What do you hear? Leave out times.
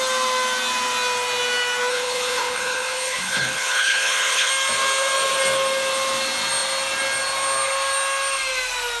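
Handheld trim router running at full speed, its bit cutting along the corners of wooden legs to round off the sharp edges.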